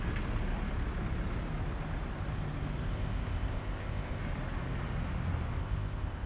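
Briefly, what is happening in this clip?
Old hearses driving past one after another: engines running and tyres on the road, a steady rumble of passing traffic.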